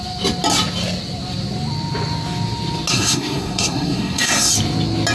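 Metal slotted spatula scraping and knocking against a wok as a finished mushroom stir-fry is scooped out onto a plate. There are a few sharp scrapes over a steady low sizzle from the hot pan.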